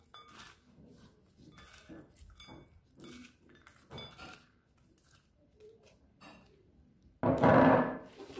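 A gloved hand tossing shredded fennel and walnuts in a glass bowl: soft rustling with light clinks against the glass. About seven and a half seconds in comes one short, much louder clatter of dishes being handled.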